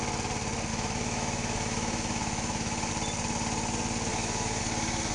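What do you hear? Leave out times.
A small river boat's engine running steadily at an even speed, a constant low drone over a hiss of water and wind.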